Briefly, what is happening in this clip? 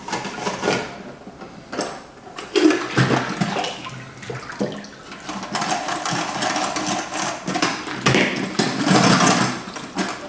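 Soft toothbrush scrubbing cleanser over the painted stamped-steel body of a prewar Lionel standard gauge car in quick, scratchy strokes.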